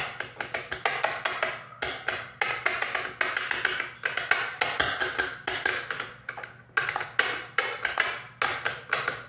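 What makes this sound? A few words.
tapping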